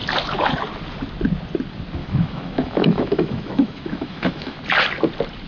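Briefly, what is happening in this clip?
Water splashing and sloshing beside a kayak as a hooked fish is played close to the boat.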